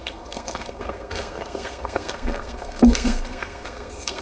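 Close-miked chewing of a mouthful of burrito, with many small wet mouth clicks. About three seconds in there is a single loud thump as the burrito is put down on the wooden board.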